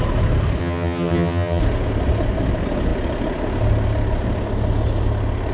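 Heavy diesel engine idling steadily, a low hum that grows a little heavier about three and a half seconds in.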